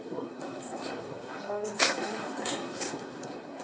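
Meeting-room background: a faint murmur of people with a few small, sharp clicks and clatters about halfway through.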